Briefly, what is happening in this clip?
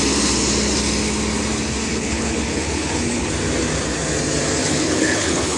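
Siemens Desiro diesel multiple unit idling.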